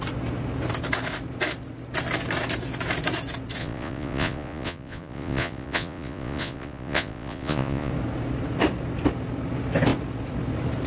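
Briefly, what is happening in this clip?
Metal cutlery clinking and clattering as silverware is sorted from a drawer into a utensil holder.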